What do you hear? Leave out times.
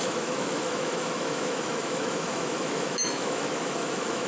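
A handheld gas torch blowing its flame steadily into a coal forge to light the fire, with crackling and popping from the coal and sparks.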